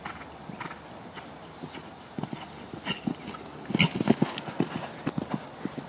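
Hoofbeats of a horse cantering on a sand arena, a quick run of soft thuds that grow loudest as it passes close about three and a half seconds in, then fade as it moves away.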